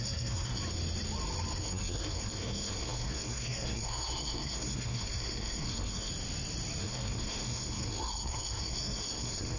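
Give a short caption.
A steady, high-pitched drone of insects.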